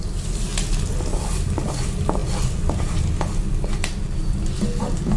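Wooden spatula stirring thick gongura chutney in a kadai, with scattered clicks and scrapes against the pan, over a steady sizzle of the hot oil tempering of chillies, mustard seeds, garlic and curry leaves being mixed in.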